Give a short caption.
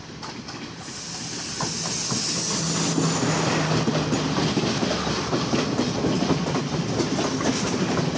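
Sri Lanka Railways Class S12 diesel multiple unit passing close by. Its rumble builds as it approaches.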